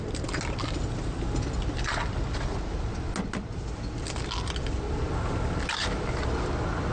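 Raw eggs cracked one by one at a gyeran-ppang (Korean egg bread) griddle mold: several short sharp cracks and taps, the sharpest about six seconds in, over a steady low rumble of street traffic.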